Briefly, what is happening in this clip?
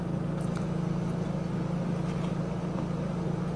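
Steady low background hum.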